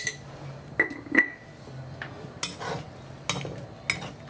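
A spoon knocking three times against a metal cooking pan, the pan ringing briefly, then clattering against the pan as the curry is stirred.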